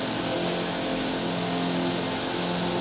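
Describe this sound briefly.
Yamaha outboard motor running hard, pushing the boat at speed, a steady drone over rushing water and wind.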